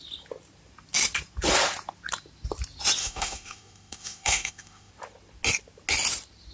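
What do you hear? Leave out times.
Eating sounds: a metal spoon scraping and clinking against a glass plate as it cuts and scoops a rolled omelette, with chewing.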